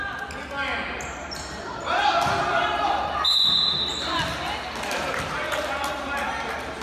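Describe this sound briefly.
Youth basketball game in an echoing gym: a basketball bouncing on the hardwood floor amid shouting players and spectators.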